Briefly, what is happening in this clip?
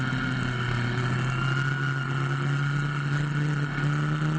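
Motorcycle engine heard from the bike itself on a racetrack.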